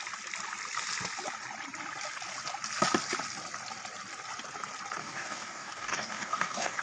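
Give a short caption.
Water running steadily from a spout pipe into a pool, with splashes and spatters as a plastic dipper scoops water and it is poured over a person's body.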